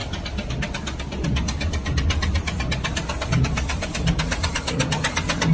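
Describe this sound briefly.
DTF printer and its powder-shaker unit running mid-print: a fast, even mechanical rattle of the shaking mechanism and feed.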